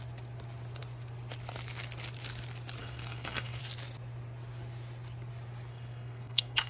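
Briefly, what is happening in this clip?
Hands unboxing an Apple Pencil and iPad mini: scattered clicks and taps of cardboard packaging.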